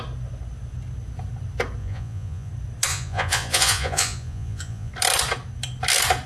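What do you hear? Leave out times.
Small hand ratchet clicking as it tightens the mounting nut of a motorcycle LED driving light.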